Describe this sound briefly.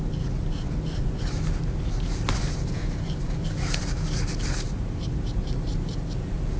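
Small paintbrush stroking and dabbing acrylic paint onto a canvas panel: faint, scratchy strokes that come and go, heard over a steady low hum.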